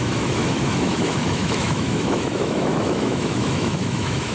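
Steady, loud wind buffeting on the microphone from moving along at speed, with vehicle rumble underneath.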